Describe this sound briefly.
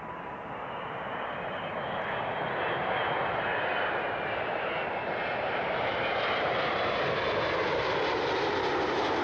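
Airbus A380's four jet engines at approach power as the airliner passes low overhead on final approach.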